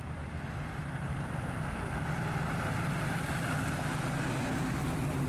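Road traffic passing close by, including classic cars: a steady low engine rumble with tyre and road noise that grows louder over the first couple of seconds as the vehicles approach, then holds.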